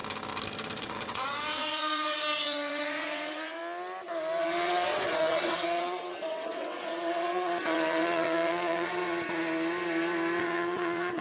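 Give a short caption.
Two inline-four 1000 cc sportbikes, a Kawasaki ZX-10R and a Suzuki GSX-R1000, idle at a drag-strip start line.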